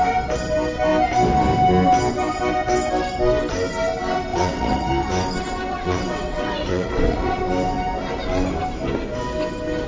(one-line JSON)
{"title": "Kastner & Öhler Graz - Vor den Toren des Shoppingparadieses", "date": "2015-12-15 11:00:00", "description": "Sackstraße - Eingang Kastner & Öhler, aufgenommen von Jennifer Höll CMS15 FH Joanneum Graz", "latitude": "47.07", "longitude": "15.44", "altitude": "368", "timezone": "Europe/Vienna"}